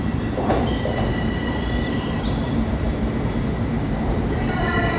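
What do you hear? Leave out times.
Long Island Rail Road Bombardier M7 electric train pulling into a station platform and braking: high whining tones over rail and wheel rumble, one tone gliding down in pitch as the train slows while the noise swells.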